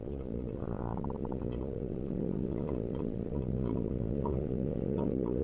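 A steady low rumble throughout, with a zebra dove's short cooing phrase, a soft note breaking into a quick run of pulses, about half a second in, and a few faint chirps near the end.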